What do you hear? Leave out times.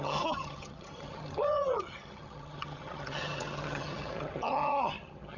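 Sea-Doo personal watercraft engines running at idle, a steady low hum, with voices calling out loudly over it several times.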